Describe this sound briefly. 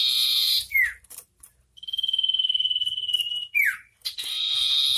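Common ioras calling in turns: three harsh buzzing rasps, each ending in a quick falling note, alternate with two long steady high whistles that also end in a short pitch drop.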